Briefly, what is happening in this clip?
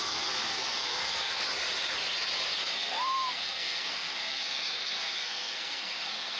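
GWR Castle-class steam locomotive 5043 Earl of Mount Edgcumbe and its coaches drawing in alongside the platform.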